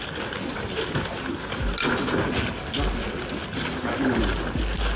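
Indistinct voices of several people talking and calling out, with a few sharp clicks and low rumbles on the microphone.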